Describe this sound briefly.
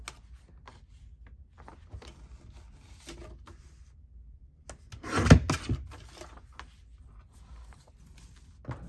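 Sheets of paper rustling and sliding as they are folded and handled on a cutting mat.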